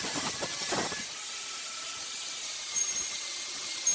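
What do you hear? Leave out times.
Angle grinder with a wire-wheel brush scrubbing the steel cutter wheel of a stump grinder, cleaning it down to bare metal.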